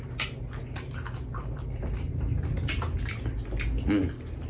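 Person chewing a fried chicken nugget, a run of many small irregular mouth clicks and soft crunches, with a short closed-mouth "mm" about four seconds in.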